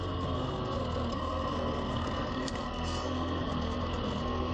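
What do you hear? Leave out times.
KTM 300 two-stroke dirt bike engine running steadily at low trail speed.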